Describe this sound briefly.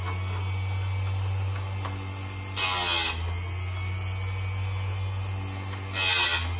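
Chicago Electric electric chain sharpener's motor running with a steady hum.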